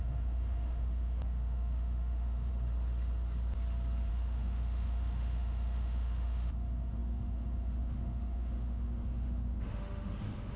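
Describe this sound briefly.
Sailboat's inboard engine running steadily while motoring in a calm, a low hum with a steady drone above it; the sound shifts abruptly several times.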